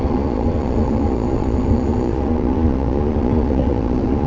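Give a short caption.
Palembang LRT car running along its elevated track, heard from inside the car: a steady rumble with a constant low hum.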